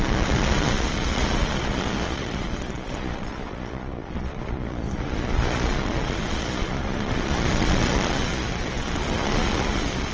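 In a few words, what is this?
wind noise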